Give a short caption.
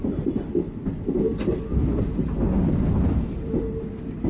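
Express train coaches rolling over yard points and rail joints, their wheels clacking, heard through an open coach door.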